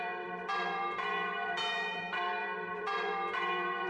Le Bourg, La Hoguette, France - La Hoguette - Église Saint-Barthélemy
La Hoguette (Calvados)
Église Saint-Barthélemy
Le Glas
Prise de son : JF CAVRO
France métropolitaine, France, 11 September 2020